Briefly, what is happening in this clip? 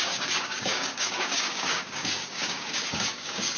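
Springer spaniel puppy whimpering and yipping in short, high-pitched cries that come in bursts with a quiet stretch in between.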